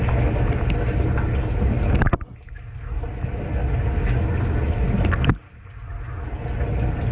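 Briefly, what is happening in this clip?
Kenmore dishwasher in its wash phase, heard from inside the tub: the wash pump runs with a steady low hum while the bottom spray arm sprays water against the dishes and racks, with scattered small ticks of water hitting.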